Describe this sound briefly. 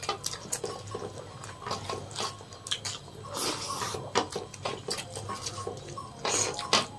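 People eating rice and egg curry with their hands: mouth sounds of chewing and lip-smacking mixed with fingers working rice on steel plates, a steady run of irregular short clicks and smacks.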